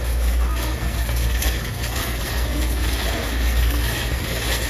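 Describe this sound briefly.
Crowded shop's background sound: a steady low rumble with faint, indistinct voices of other shoppers.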